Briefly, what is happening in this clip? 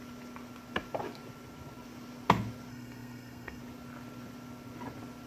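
A few sharp, isolated clicks, four or so spread across the stretch, over a faint steady hum.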